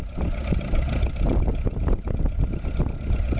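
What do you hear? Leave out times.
1952 Massey-Harris Model 33 tractor's four-cylinder engine running steadily.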